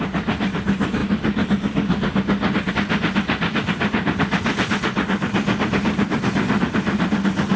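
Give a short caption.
LMS Ivatt Class 2MT 2-6-2T tank steam locomotive No. 41241 hauling a train of coaches past.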